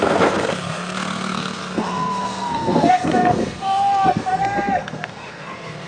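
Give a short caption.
Small dirt bike's engine revving up and down as it rides a motocross track, mixed with spectators shouting.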